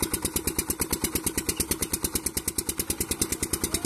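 Stationary Petter diesel engine running steadily while belt-driving a wheat thresher, with a loud, even exhaust beat of about ten pulses a second.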